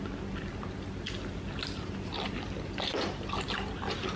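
Close-miked eating sounds: biting and chewing, a series of short sharp wet clicks and smacks, the loudest about three seconds in.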